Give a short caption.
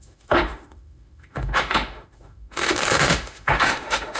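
A deck of tarot cards being shuffled by hand: short bursts of rapid flicking and riffling, about a dozen in all, separated by brief pauses.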